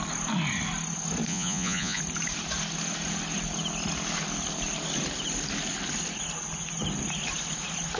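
Steady high-pitched trill of crickets and other insects in the field, with a higher insect band joining about a third of the way in, and a few faint clicks and rustles.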